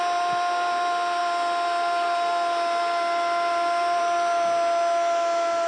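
A Spanish-language football commentator's long, drawn-out cry of "¡gol!", one held high note whose pitch sags very slightly.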